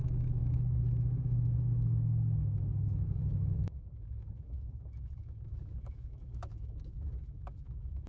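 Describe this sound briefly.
Pickup truck driving, heard from inside the cab.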